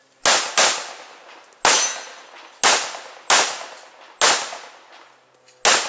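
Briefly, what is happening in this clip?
Pistol shots fired in quick strings, often in pairs, about twenty in all with short pauses between strings. Each shot has a brief ringing tail.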